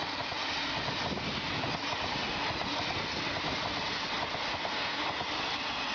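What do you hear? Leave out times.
WDM-3A diesel locomotive.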